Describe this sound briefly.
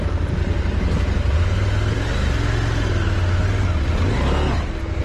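KTM 890 Adventure R parallel-twin engine running at low speed as the motorcycle picks its way over broken concrete and rubble.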